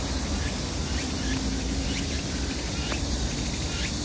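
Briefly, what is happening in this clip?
Insects trilling steadily in the forest, a dense high-pitched chorus that runs on without a break, over a low steady rumble.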